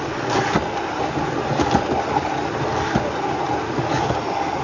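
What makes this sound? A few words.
hand blender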